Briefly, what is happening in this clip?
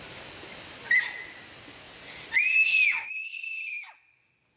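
Running feet rustling through dry fallen leaves.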